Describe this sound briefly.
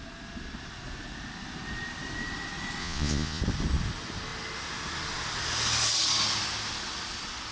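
Alstom Citadis 302 tram passing by: its running noise swells as it approaches, peaks with a hiss as it goes past and fades as it moves away, with a faint high whine during the approach.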